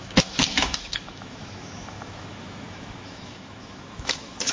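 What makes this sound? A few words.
kitchenware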